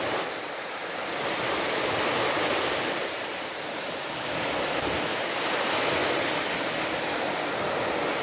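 Ocean surf washing on a beach: a steady rushing hiss that swells and eases over a few seconds.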